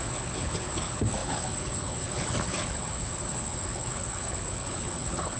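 Steady high-pitched insect trill. A single short dull thump comes a little over half a second in.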